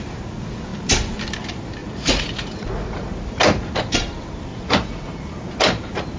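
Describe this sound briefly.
Clicks and clacks of a 1999 Chevy Tahoe's front door latch, interior handle and lock being worked to test a newly replaced inside door handle.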